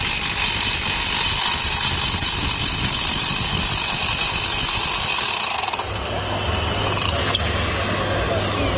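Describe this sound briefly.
Large rotary hammer drilling into a concrete wall with a dust-extraction vacuum attached, a steady high whine over dense grinding noise.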